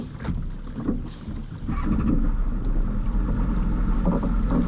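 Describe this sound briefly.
Personal watercraft (jet ski) engine running under way, a steady drone with water and wind on the microphone.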